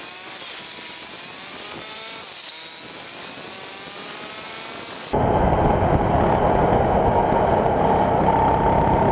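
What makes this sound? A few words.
go-kart engine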